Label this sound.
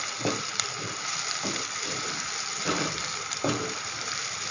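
frying onions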